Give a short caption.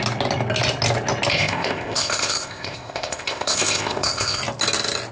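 Marbles rolling and clattering down a wooden marble run, mostly around its plywood spiral track: a continuous rattle of rolling with many quick clicks and clinks.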